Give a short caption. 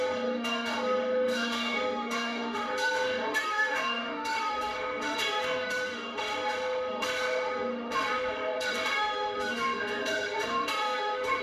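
Full peal of three swinging church bells, cast by the Fischer brothers of Trnava and tuned G♯, C and F♯, ringing together. Their clapper strikes overlap in a continuous loud stream of ringing tones, heard close up inside the belfry.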